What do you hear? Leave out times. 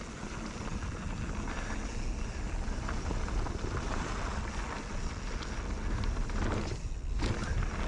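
Bird Aeris 145 full-suspension mountain bike descending a trail: tyres rolling over the dirt and stone surface and the bike rattling, under heavy wind noise on the action camera's microphone.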